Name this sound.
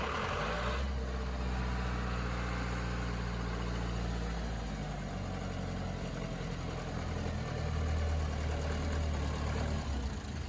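diesel generator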